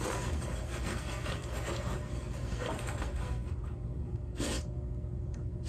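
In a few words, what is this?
breathing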